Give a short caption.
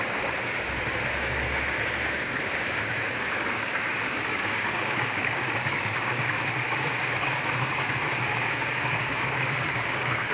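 Steady rushing and splashing of water at a water-driven Persian wheel: the canal current running under the wheel and streams of water pouring from its lifted buckets.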